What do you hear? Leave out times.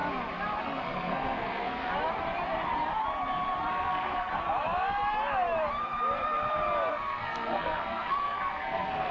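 Lifted mud trucks' engines running hard as they plough through a mud pit, mixed with a crowd's unintelligible shouting and talk.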